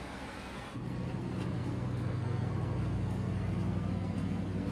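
Steady low hum of a stationary passenger train standing at the platform, starting about half a second in.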